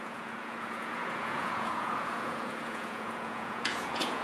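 A foam pump bottle pressed twice in quick succession about four seconds in, two short sharp clicks, over a steady rushing noise with a faint low hum.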